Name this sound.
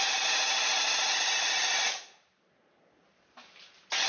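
paint sprayer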